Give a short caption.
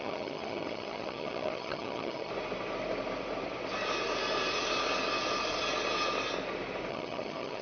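Table saw running.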